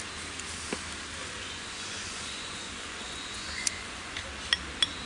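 A few sharp clinks as a glass jar is picked up and handled, the loudest about three and a half seconds in, over a steady background hiss with faint high chirps.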